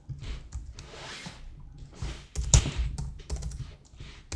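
Typing on a computer keyboard: a string of quiet, irregular key clicks with short pauses between them.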